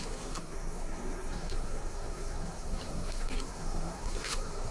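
Desert tortoise biting and chewing a prickly pear cactus pad: a handful of irregular crunches spread over a few seconds.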